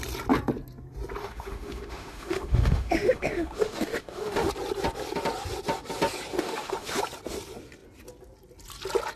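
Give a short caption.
Water poured from a metal pitcher into a metal basin, splashing and trickling over a hand, in several pours with pauses between them and a few sharp knocks of metal vessels.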